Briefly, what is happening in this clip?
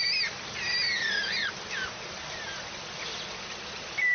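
English White Coturnix quail hen calling.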